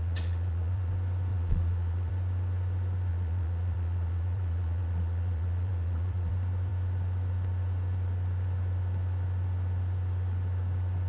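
Steady low hum in the recording, with a single short thump just before one and a half seconds in.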